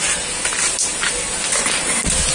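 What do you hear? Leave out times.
Scissors cutting through upholstery material: a few faint, scattered snips and clicks.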